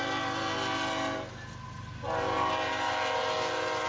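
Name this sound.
train horn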